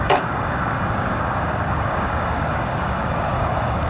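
A single sharp knock, such as a shoe or hand striking the metal of a compact tractor, about a third of a second in, over a steady rumble and hiss.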